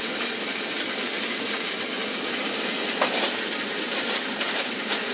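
Bacon-wrapped steak sizzling steadily in a cast iron pan, with a few faint crackles.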